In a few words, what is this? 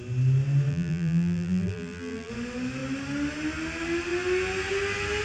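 race car engine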